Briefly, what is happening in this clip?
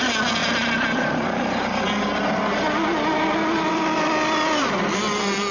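Several RC racing boats' motors running flat out on test laps, overlapping. Their notes rise and fall as the boats pass.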